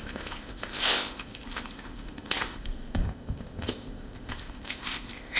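Plastic blister pack of trading cards being worked open by hand: irregular crackles and clicks of the plastic, with a longer tearing rustle about half a second in.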